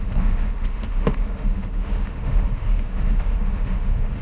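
Mountain bike being ridden up a gravel road: tyres rolling and crunching over the gravel under a steady low rumble, with scattered small clicks.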